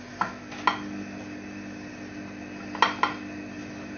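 Hand tossing cut okra pieces in a glass baking dish, coating them in flour and spices: four sharp clicks of okra and fingers knocking against the glass, in two pairs about two seconds apart, over a faint steady hum.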